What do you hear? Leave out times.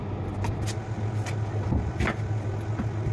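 Kitchen knife chopping on a cutting board.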